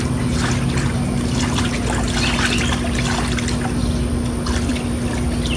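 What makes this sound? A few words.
pool water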